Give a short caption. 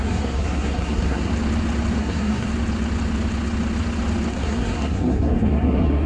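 Heavy diesel engine idling steadily.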